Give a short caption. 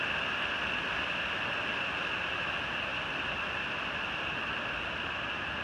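Steady rushing of a waterfall and the river below it, an even noise that goes on without a break.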